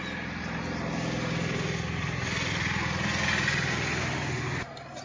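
A motor engine running steadily, swelling a little and then cutting off suddenly about four and a half seconds in.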